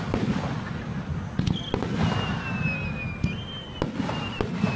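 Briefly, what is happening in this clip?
Aerial fireworks shells bursting.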